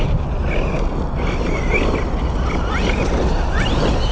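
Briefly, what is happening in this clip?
Wind rumbling on the microphone over a steady hiss, with a bird giving short rising chirps several times.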